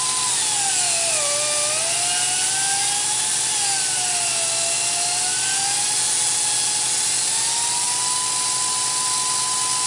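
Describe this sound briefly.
The press repair robot's grinder runs with a steady high whine.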